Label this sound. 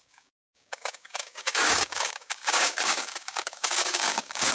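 footsteps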